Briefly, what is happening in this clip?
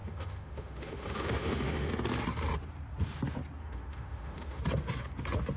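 Cardboard shipping box being handled and opened by hand: packing tape peeled and torn off, cardboard flaps pulled open and rustling, with scattered knocks and scrapes of the box.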